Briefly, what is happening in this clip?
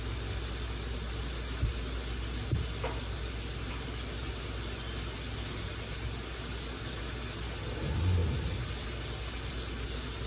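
Floured chicken pieces frying in hot oil in a skillet: a steady sizzle throughout.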